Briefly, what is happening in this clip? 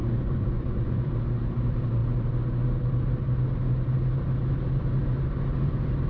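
Mercedes-Benz A180d (W176) 1.5-litre four-cylinder turbodiesel running at high road speed, its drone holding a constant pitch with no gear changes or revving, under steady tyre and wind noise.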